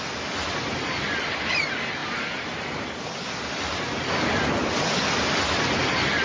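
Ocean surf washing on a beach, a steady rush of waves that swells louder about halfway through.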